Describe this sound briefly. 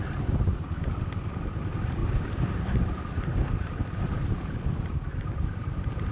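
Ski-Doo snowmobile running along a snow trail, its engine and track giving a steady low drone.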